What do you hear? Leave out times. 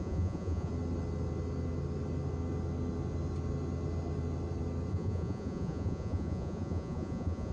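Boeing 717-200 airliner's rear-mounted Rolls-Royce BR715 turbofan engines, heard from inside the cabin, giving a steady, unbroken drone with a strong low hum and a few faint steady whines above it.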